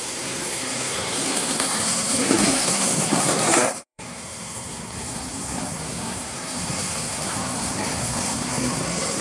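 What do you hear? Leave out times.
Volkswagen Touareg SUV driving slowly over a packed-snow road.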